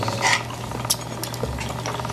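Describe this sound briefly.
Knives and forks clinking and scraping on dinner plates during a meal: a scatter of sharp clicks over a steady low hum.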